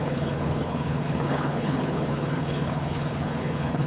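Steady machine hum at an even level, with a few faint small sounds of hands working masala paste into fish on a steel plate.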